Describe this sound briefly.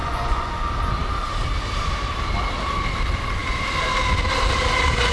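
JR Central 313 series electric train pulling in and slowing down.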